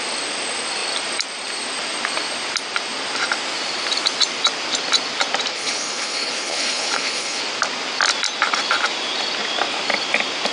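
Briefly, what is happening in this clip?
Outdoor forest ambience.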